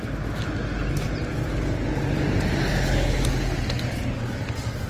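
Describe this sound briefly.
A motor vehicle passing on a nearby road.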